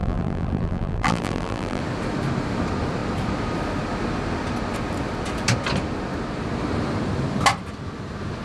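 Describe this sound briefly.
Tatra T3 tram running: a steady rumble broken by a few sharp clicks.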